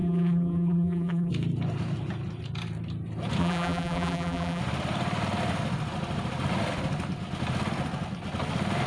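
Small 125 cc motorcycle engine running after a no-start, the fault traced to a worn-out spark plug. It runs steadily at first, then about three and a half seconds in turns louder and rougher, with a quicker pulse, and keeps running that way.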